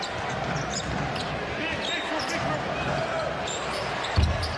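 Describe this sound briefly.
Basketball dribbling on a hardwood court over steady arena crowd noise.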